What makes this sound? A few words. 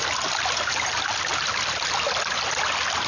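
sluice box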